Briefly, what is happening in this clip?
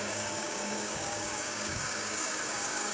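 Small electric table fan running: a steady motor hum under an even rush of air.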